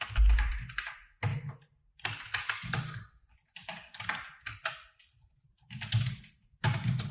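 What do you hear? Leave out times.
Typing on a computer keyboard: quick runs of keystrokes separated by short pauses.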